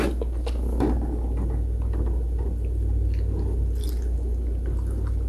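Milk poured from a plastic gallon jug onto granola, strawberries and avocado in a bowl: a faint, soft pour. It opens with a short rustle of the jug being handled and a single click about a second in.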